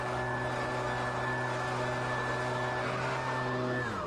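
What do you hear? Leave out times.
Hustler Trimstar 52-inch walk-behind mower's engine running steadily, its pitch dipping sharply and climbing back up several times.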